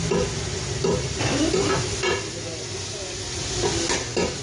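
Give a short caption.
Tantuni beef sizzling in the well of a large steel tantuni pan, with a metal spatula scraping and striking the pan in sharp, ringing clanks, about a dozen of them.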